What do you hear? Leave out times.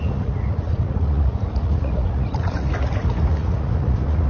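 Low wind rumble on the microphone, with light splashing and sloshing of shallow stream water as someone wades and gropes among rocks.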